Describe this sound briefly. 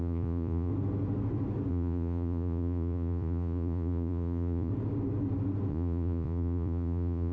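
Steady drone of a Diamond DA42's twin propeller engines heard inside the cockpit: a low hum with several steady tones over it, holding constant throughout.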